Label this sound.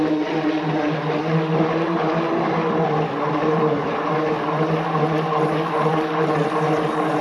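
stick blender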